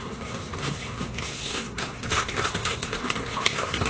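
A whisk stirring a thick creamy mixture in a mixing bowl, with rapid irregular clicks and scrapes as it strikes and drags against the bowl.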